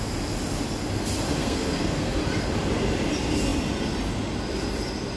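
Autorack freight cars rolling past on the track with a steady noise of steel wheels on rail, fading gradually as the end of the train moves away.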